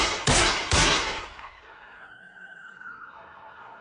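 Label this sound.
siren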